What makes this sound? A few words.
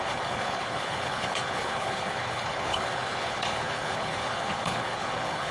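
MDF model parts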